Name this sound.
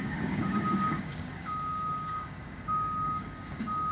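backup alarm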